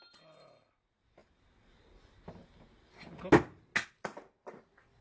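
Steel drill bits and tools knocking and clinking against a small metal lathe as they are handled and set down. The knocks are scattered, with the loudest about halfway through and a quick run of lighter clicks just after it.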